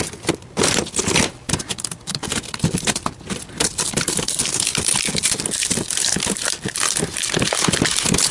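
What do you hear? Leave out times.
Laminated polyethylene layers of an armor plate's backing being pried up with a screwdriver and peeled apart: a dense, irregular run of crackles and tearing.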